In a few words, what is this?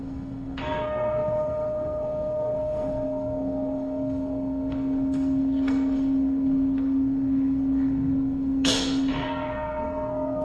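bowl bell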